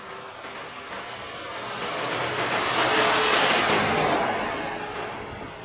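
A vehicle driving past close by: the noise swells to a peak a little past halfway and then fades away.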